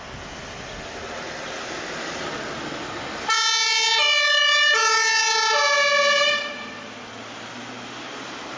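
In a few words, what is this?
emergency siren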